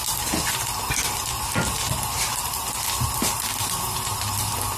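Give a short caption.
Grated potato batter frying in hot oil in a nonstick pan, a steady sizzle with many small crackles.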